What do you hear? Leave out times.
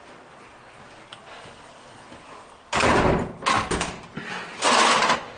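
A stairwell door being opened and swinging shut.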